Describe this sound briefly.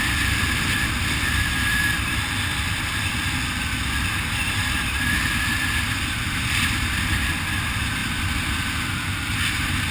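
Steady wind rushing over a helmet camera's microphone during a parachute descent under canopy, with a thin wavering whistle above the rush.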